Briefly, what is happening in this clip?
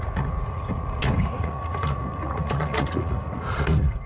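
Sounds aboard a small boat on open water: a steady low hum with light, irregular clicks and knocks.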